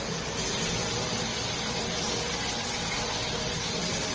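Potato chips deep-frying in oil: a steady, even sizzle.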